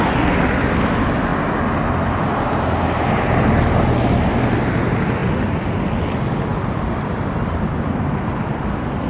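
Street traffic: cars and vans driving past with a steady wash of tyre and engine noise, swelling as vehicles go by near the start and again about four seconds in.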